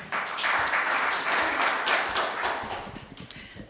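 Audience applauding, the clapping dying away over the last second or so.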